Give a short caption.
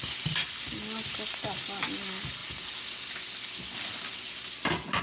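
Squash and onion sizzling as they fry in a stainless steel pan, with a spoon scraping and clinking against the pan as they are stirred.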